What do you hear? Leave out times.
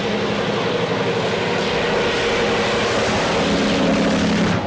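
DA-class diesel-electric locomotive working a train, with a J-class steam locomotive in the consist: a steady engine drone over the clatter of wheels on the rails.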